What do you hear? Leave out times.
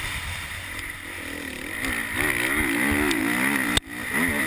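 Honda CRF450R single-cylinder four-stroke motocross engine, heard from a camera mounted on the bike, repeatedly revving up hard and backing off the throttle as it is ridden around a dirt track. A few sharp knocks cut through.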